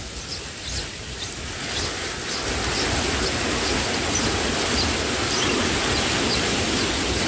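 Steady outdoor background hiss that grows a little louder about two and a half seconds in, with faint, short, high-pitched bird chirps scattered through it.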